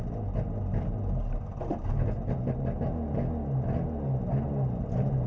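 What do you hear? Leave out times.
Peugeot 106 rally car's four-cylinder engine idling unevenly inside the cabin.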